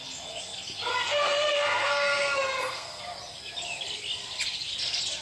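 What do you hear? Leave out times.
Several small birds chirping and calling, with many short high chirps throughout.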